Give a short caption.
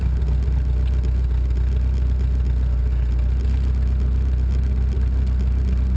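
Lotus 61 Formula Ford racing car's engine running at speed with a steady, even drone.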